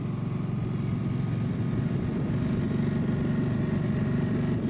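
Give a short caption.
A small sailing boat's outboard motor running steadily under way.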